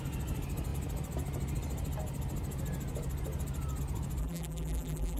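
Helicopter engine and rotor droning steadily in flight, heard from inside the cabin as a constant low hum.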